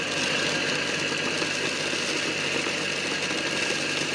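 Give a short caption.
Homemade mini corn sheller, a wooden box driven by belt from a converted water-pump electric motor, running steadily as dried cobs are fed in by hand: a constant high whine over a low hum, with the dense rattle of kernels being stripped off the cobs.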